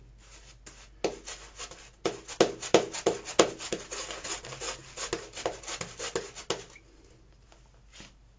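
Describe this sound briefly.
Proraso shaving brush loaded with thick Cella soap lather being worked over a scalp with five days of stubble.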